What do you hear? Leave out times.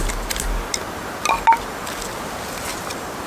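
Hatchet chopping wooden stakes to a point.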